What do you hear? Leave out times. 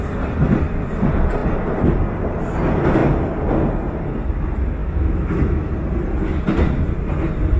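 Interior running noise of a Sanyo Electric Railway 5000 series train travelling at speed: a steady low rumble of wheels on the rails, with scattered clicks and knocks throughout.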